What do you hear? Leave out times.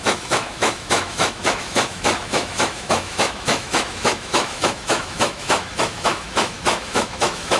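Coal-fired steam locomotive working steadily under load.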